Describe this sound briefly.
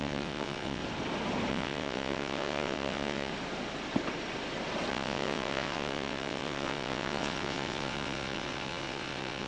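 Ford Bronco crawling slowly along a rutted off-road trail: steady low engine and drivetrain rumble with road noise. Four sharp knocks break through.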